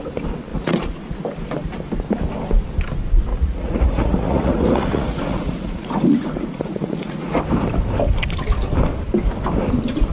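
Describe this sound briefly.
Small waves lapping and slapping against the hull of an aluminium dinghy.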